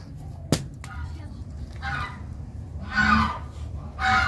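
Domestic fowl calling: three short, nasal calls about a second apart. They are preceded by two sharp knocks in the first second.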